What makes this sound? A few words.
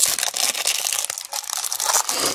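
card pack wrapper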